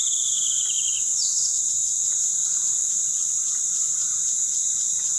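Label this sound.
insects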